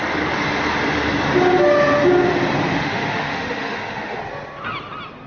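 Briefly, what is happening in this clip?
An InterCity 125 high-speed diesel train runs past close by.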